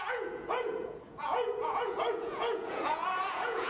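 Human voice barking like a dog in short repeated woofs, about two a second: the bark of the Omega Psi Phi fraternity.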